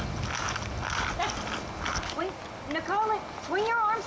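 Sharp clicks and scuffs of a child's roller skates on a concrete driveway, then from about halfway through a small child's voice in short calls that rise and fall in pitch.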